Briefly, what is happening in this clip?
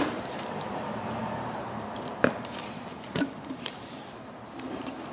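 Rubber CV boot being worked by hand over the CV joint's outer housing, giving several sharp clicks and knocks as it snaps into and seats in its groove.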